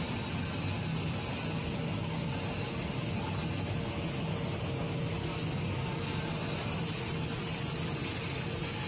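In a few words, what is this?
packing machine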